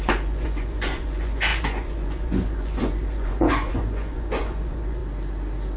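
A handful of short, light knocks and clacks of small household objects being handled and set down, about six spread over a few seconds, over a steady low hum.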